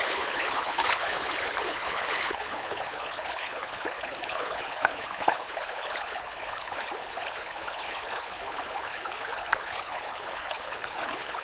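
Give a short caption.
Shallow stream running and trickling over rocks, with light splashing from hands scrubbing a flat stone in the water.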